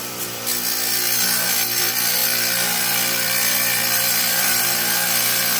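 Wet tile saw running steadily with its motor hum as a tile is pushed through the blade. The cutting noise gets louder about a second in.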